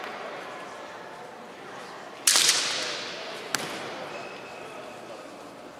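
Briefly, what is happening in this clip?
Kendo bout.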